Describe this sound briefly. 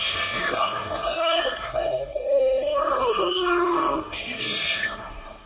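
Several domestic cats meowing, their calls overlapping one another.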